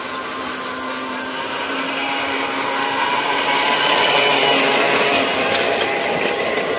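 Faller PlayTrain toy train running on plastic track: a steady motor whir that grows louder as the locomotive passes close by, loudest about four to five seconds in, then fades as it moves away.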